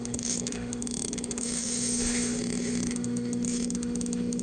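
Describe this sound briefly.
Steady hum of an electric trolling motor holding the boat in place on spot-lock. Patches of hiss come and go over it, with faint clicks.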